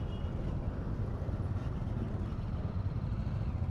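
Motorcycle engine running on the move, heard from the rider's own bike as a steady low rumble.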